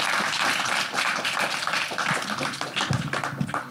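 A small audience applauding with rapid hand claps that thin out and die away near the end.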